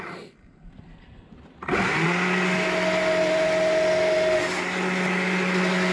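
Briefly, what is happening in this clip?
Stihl chainsaw running at high revs, cutting into a small log during carving.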